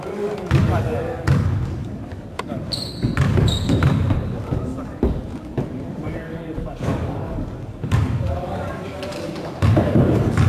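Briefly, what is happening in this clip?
A basketball bouncing on a hardwood gym floor as it is dribbled, with voices from the crowd and players going on throughout.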